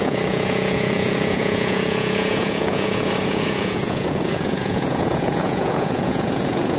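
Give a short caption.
Three-wheeled motorcycle running steadily on the move, its engine hum mixed with road noise.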